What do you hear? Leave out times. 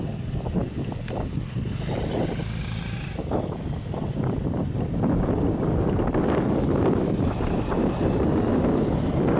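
Motorcycle engine running while riding along a paved road, with wind rushing over the microphone.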